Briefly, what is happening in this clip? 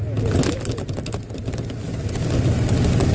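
Golf cart motor running as the cart drives along a trail, its pitch rising as it picks up speed and dipping briefly a few times as it eases off.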